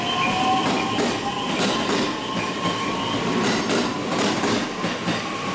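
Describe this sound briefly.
Sagami Line E131-series electric train pulling out of the station.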